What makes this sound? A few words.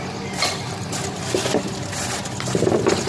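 footsteps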